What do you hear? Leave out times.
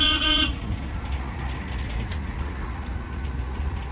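Golden Dragon Astar electric city bus on the move, heard from inside: the electric traction motor's whine rises in pitch as the bus accelerates, over a steady road rumble.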